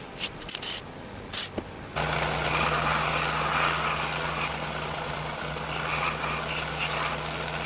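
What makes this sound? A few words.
belt sander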